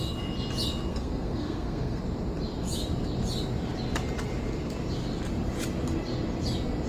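Scissors snipping through paper a few times, sharp short cuts in the second half, with small birds chirping faintly in the background.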